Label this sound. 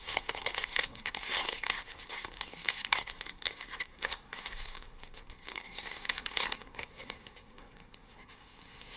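card pack wrapper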